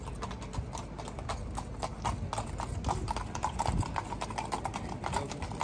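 Hooves of two walking horses clip-clopping on stone paving, many overlapping sharp knocks in an uneven rhythm.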